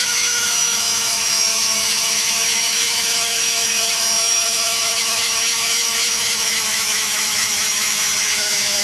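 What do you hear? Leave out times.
Die grinder spinning a cartridge sanding roll inside the aluminium exhaust port of an LS cylinder head, erasing earlier grinding scratches. It runs steadily with a high whine, its pitch wandering slightly up and down throughout.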